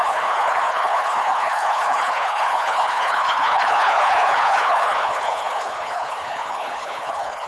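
Steady rushing hiss of ski-jumping skis running down the in-run track. It swells about three and a half to four and a half seconds in and eases off after the takeoff.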